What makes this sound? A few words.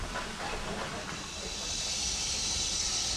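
steam locomotive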